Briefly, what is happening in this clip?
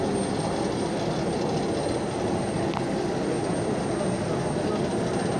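Jet aircraft noise running steadily.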